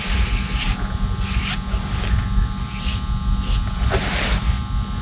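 A steady electrical buzz and hum underneath soft swishing strokes of a bristle brush dabbing adhesive into aircraft wing fabric, with one louder swish about three-quarters of the way through.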